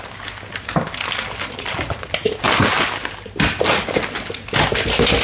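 Rustling and scuffling noises in irregular bursts, with a single sharp knock a little past halfway, as a dog moves about a present in wrapping paper on a wooden floor.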